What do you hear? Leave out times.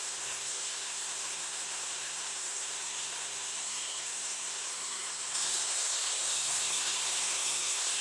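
Corded electric drill spinning a wire wheel brush against the steel body of a woodstove, scouring off rust and old paint.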